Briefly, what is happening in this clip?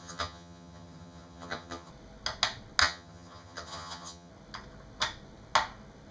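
Hand screwdriver turning out small screws from a monitor's metal stand bracket: irregular light clicks and ticks of the tool on the screws and bracket.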